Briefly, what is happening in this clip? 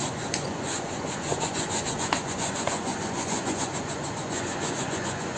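Crayon rubbed back and forth on sketchbook paper while colouring in.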